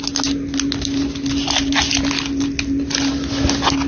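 Clear plastic tape crinkling and crackling as fingers press it down over metal pin backs on a piece of cardboard: a string of irregular small crackles and clicks, over a steady low hum.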